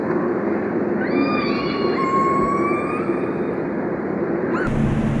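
Constructed sound collage: a steady noisy bed, with a long, slowly falling pitched tone with overtones in the middle. Near the end the bed changes abruptly to a lower hum.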